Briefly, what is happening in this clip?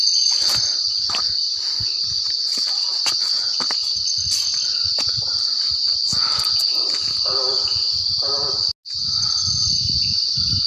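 A steady, high-pitched chorus of night insects.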